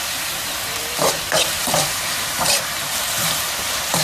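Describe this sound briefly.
Meat sizzling in a steel wok, stir-fried with a metal ladle that scrapes and clinks against the pan at irregular moments.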